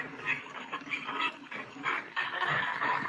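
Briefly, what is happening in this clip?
Horn gramophone playing a record.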